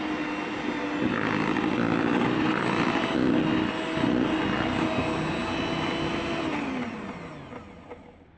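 Electric hand mixer running steadily at low speed, its beaters churning a thick butter and cheese mixture in a plastic bowl. Near the end it is switched off and the motor's whine falls in pitch as it spins down.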